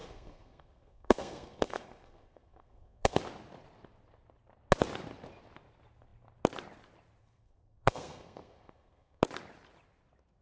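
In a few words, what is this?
firework cake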